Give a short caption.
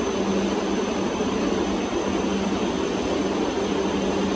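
Steady interior noise of a Tohoku Shinkansen Hayabusa car, a continuous hum with a low tone that comes and goes.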